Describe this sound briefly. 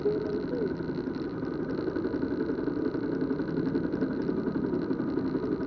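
Car engine idling steadily in stopped traffic, a low, even hum heard from inside the car.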